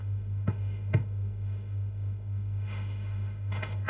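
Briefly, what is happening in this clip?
Spoon clinking and scraping against a glass bowl as thick batter is spread up its sides: a few sharp clinks spread through, over a steady low hum.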